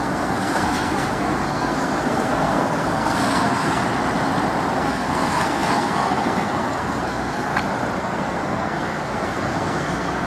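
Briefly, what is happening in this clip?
Motor vehicles of a cycling race convoy, a police escort car and team cars, running along the road.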